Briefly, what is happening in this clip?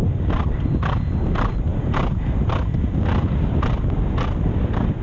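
A horse galloping across turf.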